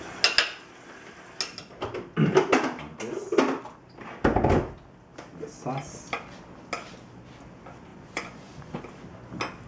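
Metal chopsticks clinking and scraping against ceramic dishes: a run of sharp, uneven clinks, with one heavier knock of a dish on the table about four seconds in.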